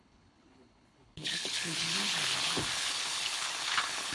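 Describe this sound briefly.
Cicadas frying in a wok.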